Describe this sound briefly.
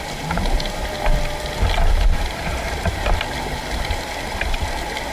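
Underwater ambience heard through a waterproof camera housing on the sea floor: faint scattered clicks and crackles over a low muffled rumble, with a faint wavering tone now and then.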